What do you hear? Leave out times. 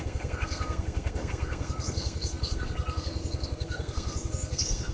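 Wild birds calling outdoors.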